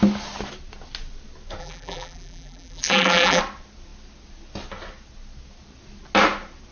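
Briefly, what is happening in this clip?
Handling sounds of Sony WH-1000XM4 over-ear headphones and their cables being moved and set down on a wooden tabletop: a few knocks and a sharp click.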